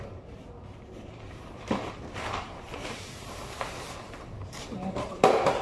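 Wrapping paper rustling and crinkling as it is folded around a cardboard carton, with a sharp crackle about one and a half seconds in and a louder one near the end.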